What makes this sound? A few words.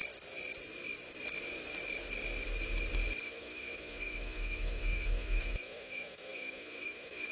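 cricket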